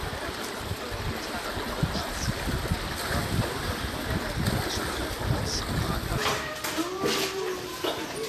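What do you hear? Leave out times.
Pool water splashing and lapping as a sea lion swims at the surface, with wind rumbling on the microphone and indistinct voices in the background.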